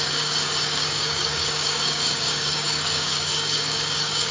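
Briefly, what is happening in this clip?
Metal lathe turning a Fiat tractor's cast-iron brake drum while the cutting tool resurfaces it: a steady high machining whine over the lathe's hum.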